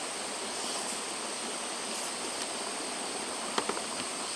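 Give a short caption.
Stream flowing steadily.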